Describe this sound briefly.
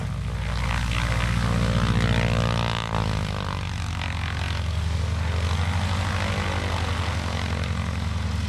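North American SNJ-6 Texan's Pratt & Whitney R-1340 nine-cylinder radial engine running on the ground, propeller turning.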